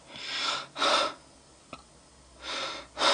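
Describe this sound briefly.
A man breathing audibly close to the microphone.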